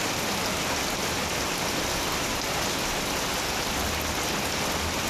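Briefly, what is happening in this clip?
Heavy rain pouring steadily onto plants, puddles and muddy ground: a dense, even hiss with a few louder single drop hits.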